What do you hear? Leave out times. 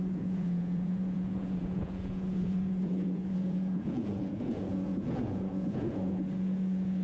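Jet ski engine running steadily at speed, with a rush of wind and water spray over the hull.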